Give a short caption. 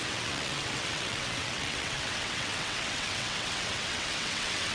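Heavy rain falling in a steady, dense hiss that does not let up.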